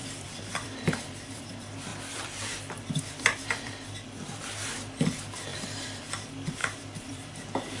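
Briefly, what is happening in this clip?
Wooden rolling pin rolling out pastry on a floured worktop: a soft rubbing with scattered light knocks and clicks as the pin is pushed, lifted and set back down.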